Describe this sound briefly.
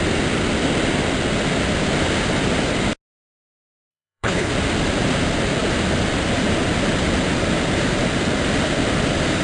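Steady rush of a swollen waterfall, muddy whitewater pouring through a narrow rock gorge.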